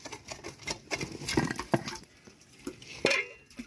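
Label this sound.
spade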